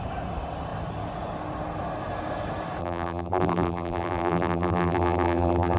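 A train approaching through a station, growing steadily louder over the last few seconds with a steady low hum, and a brief loud knock about three and a half seconds in.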